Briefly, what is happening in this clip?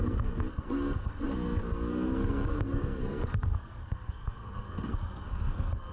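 Dirt bike engine heard close from on board.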